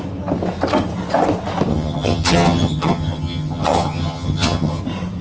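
A wooden door slammed shut with a heavy thud about two and a half seconds in, then its metal barrel bolt shot home with a sharp clack about a second later, among a run of knocks and scuffles against the door.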